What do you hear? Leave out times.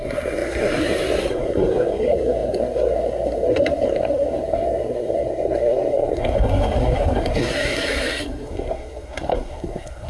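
Underwater sound of a scuba diver's regulator breathing, with exhaled bubbles gurgling. A low rumble and droning tones run under it, with scattered knocks against the camera housing.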